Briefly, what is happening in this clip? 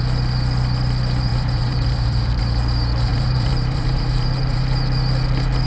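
Motorcycle engine running steadily at road cruising speed, a constant low drone with road noise.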